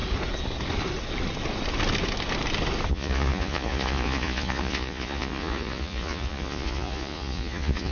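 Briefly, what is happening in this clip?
Orbea Rise electric mountain bike riding a dirt singletrack: tyres rolling over loose dirt and stones, with many small rattles and clicks from the bike and a heavy wind rumble on the microphone.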